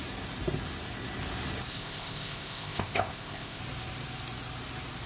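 Chopped green beans, zucchini, tomato and onion sizzling steadily in a cast iron skillet, with two brief small sounds, one under half a second in and one about two and a half seconds in.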